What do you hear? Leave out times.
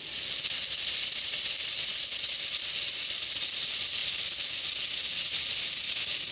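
Hot brass heat-set insert sizzling as the heated tip presses it down into a 3D-printed plastic part, melting its way in.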